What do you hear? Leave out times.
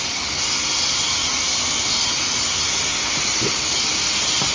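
Tap water running steadily onto a soapy sponge and splashing into a sink full of foam, a constant hiss.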